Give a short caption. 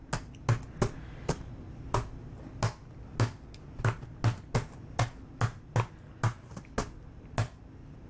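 A capuchin monkey pressing keys on a MacBook Pro laptop keyboard.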